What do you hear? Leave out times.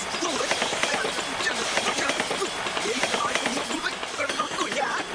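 A loud jumble of several voices overlapping one another, with no single clear line of speech.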